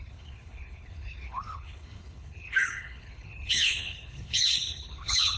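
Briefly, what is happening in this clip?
Forest birds calling.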